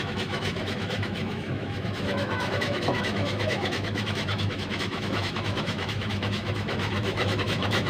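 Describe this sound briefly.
Fresh ginger root grated on a flat metal grater resting on a wooden cutting board: a steady rasping scrape of rapid strokes.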